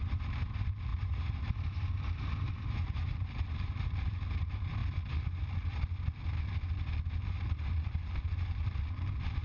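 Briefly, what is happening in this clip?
Motorcycle engine running steadily at highway cruising speed, a constant low drone mixed with wind and road noise, heard from the handlebar-mounted camera.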